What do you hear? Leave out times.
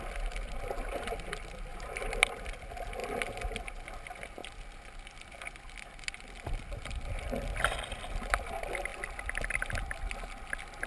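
Underwater water noise picked up by a GoPro in its waterproof housing while snorkeling: an uneven rush that swells and fades.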